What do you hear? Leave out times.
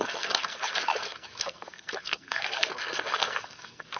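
A hand sloshing and swishing muddy plastic toys through a basin of soapy, muddy water, with busy splashing and trickling.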